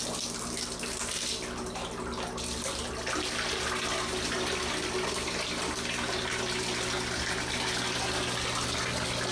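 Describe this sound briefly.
A jet of water from a 3D-printed laminar flow nozzle pouring into a partly filled bathtub, with a steady low hum underneath. The stream is still a bit rough, so it lands with a splashing patter rather than cleanly.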